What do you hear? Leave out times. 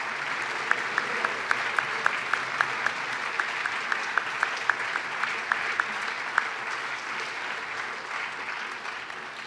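A church congregation applauding steadily.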